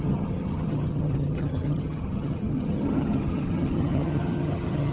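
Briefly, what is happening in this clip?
GMC pickup's 4.8-litre V8 revving hard from inside the cab in a burnout attempt, the rear tyres spinning for a little smoke.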